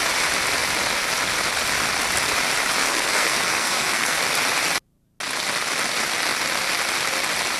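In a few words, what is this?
rain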